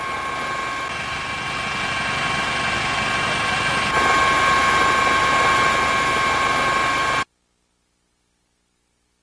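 Helicopter running steadily: a whine of several high steady tones over a rushing noise, growing louder about three and a half seconds in. It cuts off abruptly about seven seconds in, leaving near silence.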